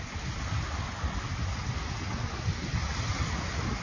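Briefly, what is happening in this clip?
Wind rumbling on the microphone over a steady wash of choppy water.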